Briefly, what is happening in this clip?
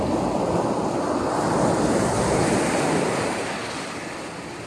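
Sea waves breaking, swelling and fading in two long surges.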